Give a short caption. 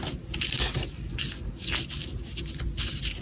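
Thin double-sided tape being pulled off its roll and pressed onto cardstock: scattered short ripping and rubbing noises.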